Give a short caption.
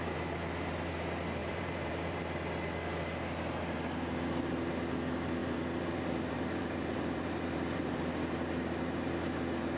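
Mooney single-engine light aircraft's piston engine and propeller running steadily in cruise, heard from inside the cabin.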